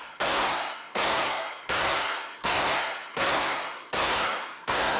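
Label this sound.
clang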